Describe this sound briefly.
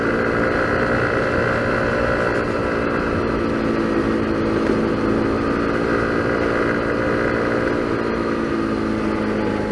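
Motor scooter's engine running steadily under way.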